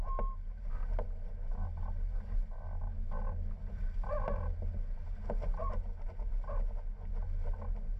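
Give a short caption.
Wind buffeting the microphone of a camera mounted on a sailing catamaran's bowsprit, over the rush of water past the hulls.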